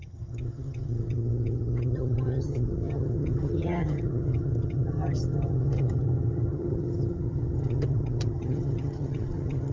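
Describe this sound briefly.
Car driving, heard from inside the cabin.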